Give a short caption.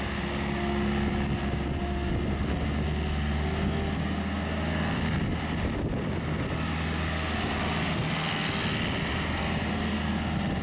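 Hyundai R555W-7 wheeled excavator's diesel engine running steadily.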